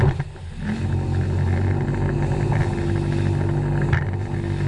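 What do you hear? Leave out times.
Outboard motor of a Champion bass boat running at speed across rough water: a steady engine drone, with wind buffeting the microphone and the hull slapping through the chop.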